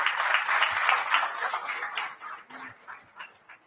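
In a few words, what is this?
applause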